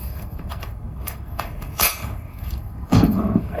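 Plastic clicks from an 18V Li-ion battery pack being handled and slid into place: light taps, then two sharp clicks about a second apart, the second the loudest.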